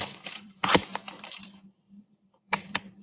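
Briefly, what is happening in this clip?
Irregular rustling and handling noises with several sharp clicks, over a faint steady low hum.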